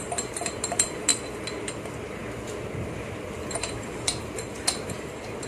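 Light clinks and taps of a metal spoon against a kitchen container, in two scattered clusters, as tablespoons of salt are measured out.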